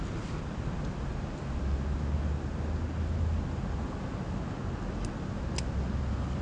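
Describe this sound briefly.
Steady rushing of a fast-flowing chalk stream.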